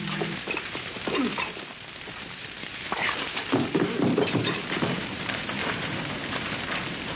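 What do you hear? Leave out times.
Fire crackling: a dense hiss full of sharp crackles.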